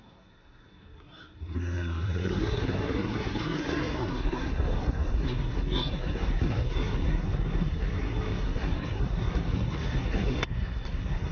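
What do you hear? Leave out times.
Honda NC750X DCT's 745 cc parallel-twin engine pulling away.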